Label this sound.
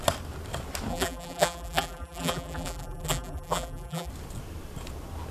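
branch trimming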